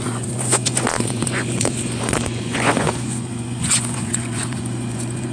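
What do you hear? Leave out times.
Dry twigs and leaves crackling and snapping as a dog mouths and chews a dry frond in the grass.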